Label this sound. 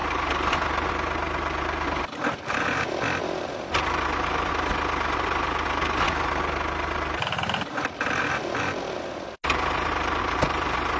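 tractor engine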